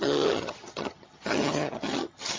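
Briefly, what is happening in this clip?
Zipper of a GoPro carrying case being pulled open in two long strokes.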